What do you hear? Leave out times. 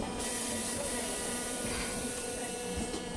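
Hiroshima Electric Railway 800 series tram, an armature-chopper-controlled streetcar, running: a steady whine of several constant tones over wheel and rail rumble.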